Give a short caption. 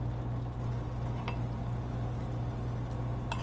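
Minced, marinated beef-rib meat sizzling softly and steadily in a frying pan over high heat, as the leftover marinade sauce is stirred in with a wooden spoon. A couple of light clicks come from the spoon.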